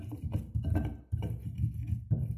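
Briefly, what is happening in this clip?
Stone pestle grinding and pounding fresh garlic, shallots, galangal and chilies into a paste in a volcanic-stone mortar (cobek and ulekan), in rough, uneven strokes.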